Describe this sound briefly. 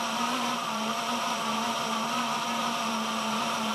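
Power Mill power blender's motor blending large chunks of raw pumpkin into a thick purée. It starts up at once and runs with a wavering pitch as the speed is adjusted.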